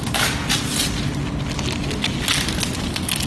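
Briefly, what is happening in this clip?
A child tearing and crinkling gift-wrapping paper: irregular short rips and rustles.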